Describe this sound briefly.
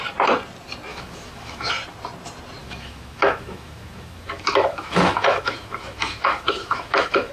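Hand screwdriver driving screws into a 3D-printed plastic axle bracket on a push mower: irregular clicks and scraping turns of the screws.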